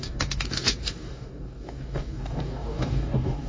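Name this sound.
road traffic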